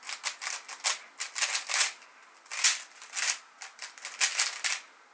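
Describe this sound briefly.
MoYu WRM v9 Maglev magnetic 3x3 speedcube turned very fast in bursts of rapid clacking layer turns, with brief pauses between bursts.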